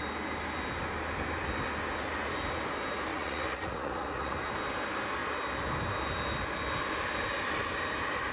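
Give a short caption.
Airbus A300-600F freighter's twin turbofan jet engines at taxi power: a steady rushing noise with a thin high whine.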